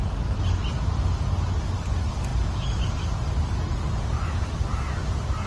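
Steady low background rumble, with a few faint bird calls in the distance, a couple early and a few more near the end.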